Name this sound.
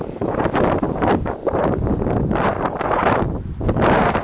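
microphone noise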